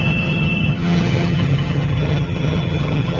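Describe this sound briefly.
Auto-rickshaw engine running steadily under way, heard from inside the open cabin.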